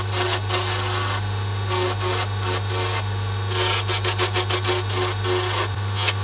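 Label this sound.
wood lathe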